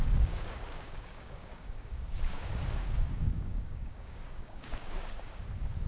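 Ocean surf washing onto a beach, swelling and easing in slow surges over a low, steady wind rumble.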